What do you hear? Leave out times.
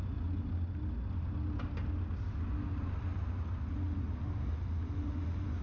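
Steady low rumble of wind and road noise from riding a bicycle along a cycle lane, with motor traffic running on the road alongside.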